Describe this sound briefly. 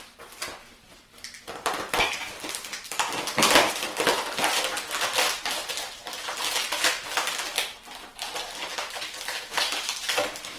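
Bubble wrap and packing tape being pulled and torn off a set of exhaust headers: irregular crinkling and crackling of plastic.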